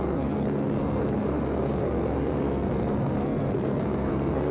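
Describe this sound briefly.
1940 Waco biplane in flight: its engine and propeller make a loud, steady drone, with rushing wind on the camera mounted out on the wing.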